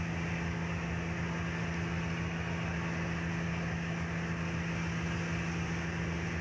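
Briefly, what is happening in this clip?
A car ferry's engine running at a steady cruising pace: a constant low hum with a strong steady tone, under an even rushing noise.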